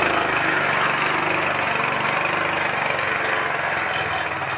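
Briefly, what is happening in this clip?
Small stationary petrol engine running steadily, turning a horizontal feed mixer through a worm gearbox while the mixed feed is emptied out of the bottom chute.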